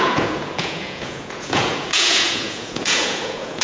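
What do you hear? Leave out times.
Lightsaber blades clashing in sparring.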